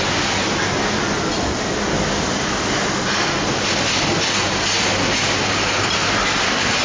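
Dining-room din at a buffet: a steady hubbub with plates and serving utensils clattering, and a run of clinks in the second half.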